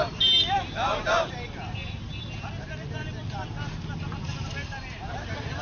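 Voices shouting for the first second and a half, with a brief high tone about half a second in, then a steady low rumble of a motor vehicle engine on a street with faint crowd voices over it.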